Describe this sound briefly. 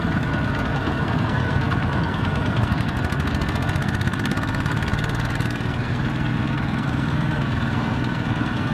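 Single-cylinder diesel engines of two-wheel walking tractors running with a fast, even beat while pulling trailers loaded with rice sacks.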